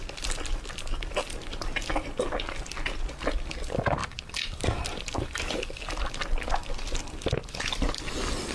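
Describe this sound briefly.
Close-up chewing and mouth sounds of someone eating soft, fatty braised pork belly, with many short, sharp smacking clicks throughout.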